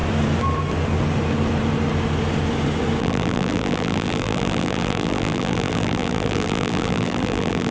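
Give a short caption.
Bobcat skid-steer loader's diesel engine running steadily under load as it lifts a heavy pallet of feed bags on its pallet forks.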